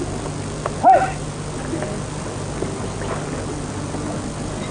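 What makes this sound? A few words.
martial arts shout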